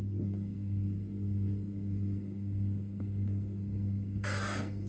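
Steady low electrical hum of room tone, with a brief burst of rustling noise and a click near the end.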